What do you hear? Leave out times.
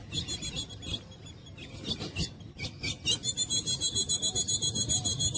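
Insect chirring.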